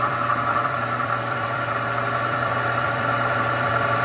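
Milling machine spindle running with a 5/8-inch drill bit cutting dry into a cast iron handwheel hub, enlarging its pilot hole: a steady machine hum and cutting noise, with a light rapid ticking over the first two seconds.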